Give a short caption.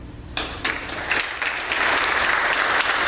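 Audience applauding.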